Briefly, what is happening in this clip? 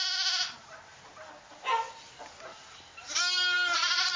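Bottle-fed lambs bleating for their bottles.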